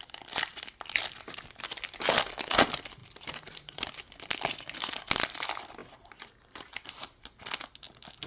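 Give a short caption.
A Panini Select football-card foil pack being crinkled and torn open and its cards slid out.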